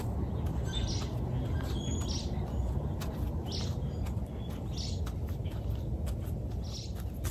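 Wild birds chirping faintly in short calls about a second apart, over a steady low rumble of outdoor background noise.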